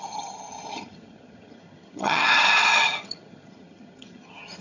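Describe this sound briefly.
A person eating.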